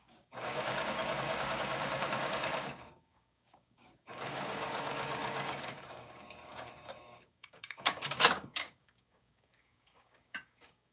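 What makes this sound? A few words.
sewing machine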